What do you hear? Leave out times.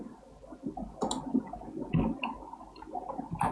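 Irregular clicks of a computer mouse and keyboard keys, single or in quick pairs with short gaps between.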